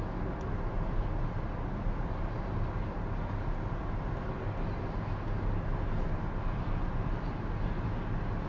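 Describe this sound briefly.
Cabin noise of a 2020 Lexus ES 350 at highway speed: steady tyre and road rumble with the 3.5-litre V6 humming underneath.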